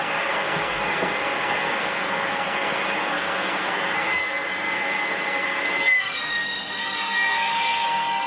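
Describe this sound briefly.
Benchtop table saw running and cutting kerfs into a square timber post held on end against the fence.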